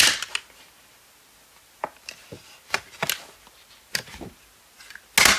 Sound effects > Objects / House appliances
Stapler stapling papers together